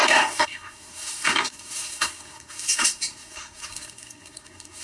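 A short pitched cry or voice lasting under a second, then a few light knocks and clatters of a bowl on a tabletop.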